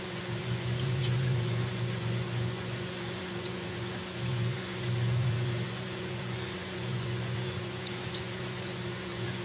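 A faint, low electrical hum that swells and fades in strength, with a few faint ticks; the soldering itself makes no sound that stands out.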